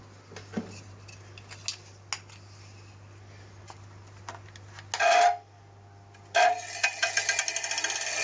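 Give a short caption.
Bench grinder's electric motor humming steadily with a few clicks.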